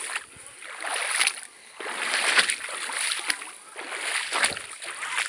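Feet wading through a shallow creek: water splashing and sloshing with each stride, swelling roughly once a second.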